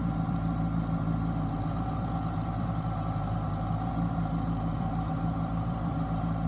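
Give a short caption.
John Deere 6330 tractor's diesel engine running.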